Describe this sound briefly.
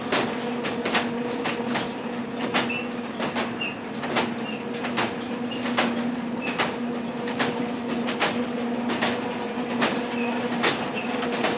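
A carousel platform turning.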